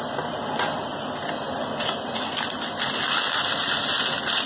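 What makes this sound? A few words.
rustling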